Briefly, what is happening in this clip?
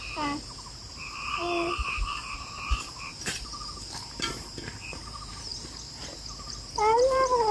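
Weeds being pulled up by hand from dry, stony soil.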